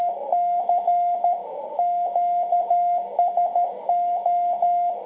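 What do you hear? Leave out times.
Morse code (CW) on a 10 MHz amateur radio transceiver's speaker: a single mid-pitched tone keyed on and off in dots and dashes over a steady hiss of band noise heard through a narrow receive filter.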